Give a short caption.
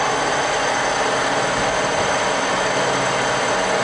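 Mazak CNC lathe in its milling cycle: a live-tool ball end mill in a right-angle holder cuts a hex flat into a shaft, with coolant spraying. A steady machine running noise with a constant high-pitched whine.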